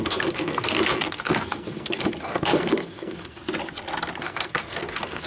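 A cardboard box and its clear plastic clamshell being opened and handled: irregular rustling, crinkling and sharp plastic clicks as the box slides open and the insert is pulled out.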